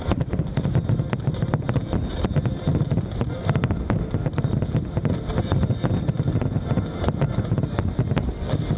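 Barrage of aerial firework shells bursting in quick succession: many sharp bangs and cracks over a continuous low rumble.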